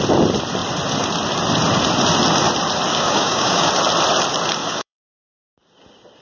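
Heavy rain pouring down on a street and rooftops, a loud steady hiss that cuts off suddenly about five seconds in, leaving near silence.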